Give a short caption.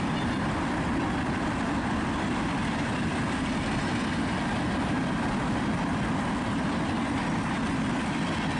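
Freight train's open hopper cars rolling past on steel wheels and rail, a loud, steady noise with no break.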